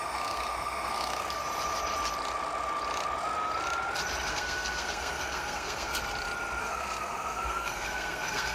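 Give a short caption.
Custom RC truck with its smoke and sound kits running: a steady whine that steps up in pitch a few times and settles back.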